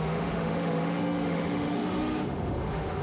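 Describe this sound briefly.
A dirt modified's 358-cubic-inch small-block V8 running at racing speed, heard from inside the cockpit.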